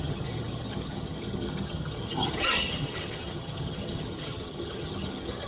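A wild hog gives one short, sharp squeal about two and a half seconds in, over a quiet background.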